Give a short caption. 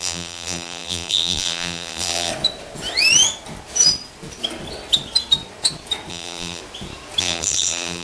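Caged European goldfinches calling: scattered short high chirps and twitters.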